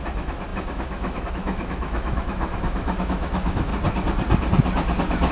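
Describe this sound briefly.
GWR Hall class 4-6-0 steam locomotive 4965 'Rood Ashton Hall' passing at speed with a train of coaches while building up speed.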